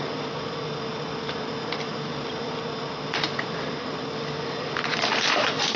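Low steady room hum with a single sharp click about three and a half seconds in. From about five seconds on comes an irregular rustling and clicking as a stack of glossy Topps Chrome trading cards is handled and shuffled in the hands.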